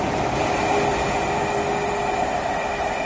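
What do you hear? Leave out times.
Great Western Railway InterCity 125 (HST) with Class 43 diesel power cars running through the station at speed without stopping: a loud, steady rush of wheels and engines.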